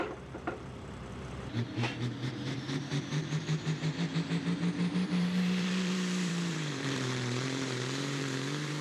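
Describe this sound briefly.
Diesel pulling tractor engine at full throttle during a tractor pull: the engine note surges rapidly while climbing in pitch.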